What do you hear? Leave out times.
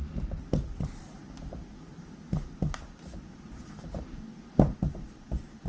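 Dry-erase marker writing on a whiteboard: short, irregular taps and strokes as numbers and brackets are written.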